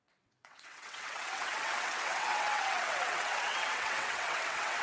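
Large audience bursting into applause after a moment of near silence, about half a second in, swelling quickly to loud, steady clapping with cheers and whoops over it.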